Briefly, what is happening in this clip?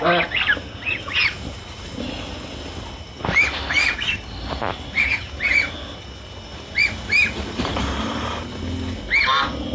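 A flock of domestic geese honking as they feed, with short scattered calls throughout.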